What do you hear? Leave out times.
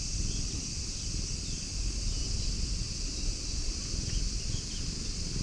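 Steady high-pitched insect chorus.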